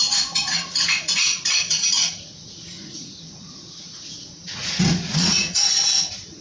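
A metal spoon scraping and tapping against a ceramic plate in a quick run of clinks as food is pushed off into a pot. About four and a half seconds in comes a louder clatter of kitchenware with a dull thump.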